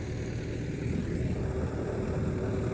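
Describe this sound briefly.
A Swaraj 843 XM tractor's three-cylinder diesel engine running steadily.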